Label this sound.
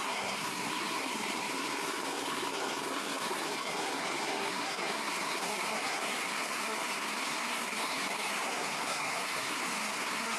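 tiller engine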